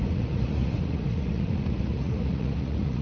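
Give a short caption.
Cabin noise inside an Airbus A319 on approach: a steady low rumble of airflow and its two IAE V2524-A5 turbofan engines.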